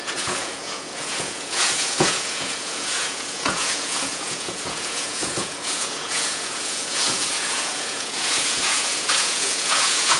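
Scrambled eggs sizzling in a hot Orgreenic non-stick frying pan while a spatula stirs and scrapes them across the pan, with a few short scrapes or taps standing out over the steady hiss.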